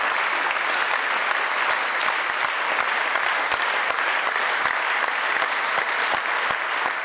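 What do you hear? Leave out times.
Audience applauding steadily, a dense mass of hand claps.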